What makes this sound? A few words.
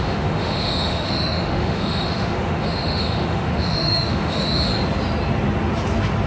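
workpiece clamping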